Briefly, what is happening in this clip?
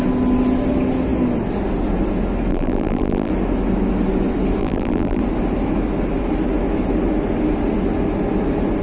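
Cabin noise of a city bus under way: steady engine and road noise with a low hum.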